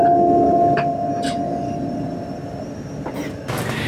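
Canon imagePROGRAF PRO-4000 large-format inkjet printer feeding in a sheet of paper: its feed motor runs with a steady whine that slowly fades over about three seconds, with a click about a second in.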